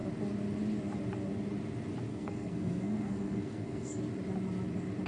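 A steady low hum with a slightly wavering pitch, under light clicks and scrapes of a wooden spatula stirring minced pork, diced carrots and potatoes in a pan, with a quick run of clicks near the end.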